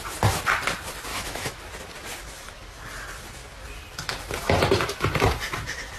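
Two cats, a Sphynx and an orange cat, sparring with paw swats, making soft thumps and scuffles. A cluster of quick knocks comes about half a second in and another about four and a half seconds in.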